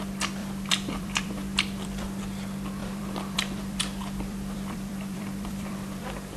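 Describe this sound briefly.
Close-miked eating of crispy fried chicken legs: irregular crunches and crackles of the crust between bites, with chewing. A steady low hum sits underneath.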